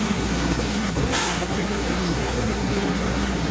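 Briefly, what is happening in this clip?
An engine runs steadily at idle with an even hum.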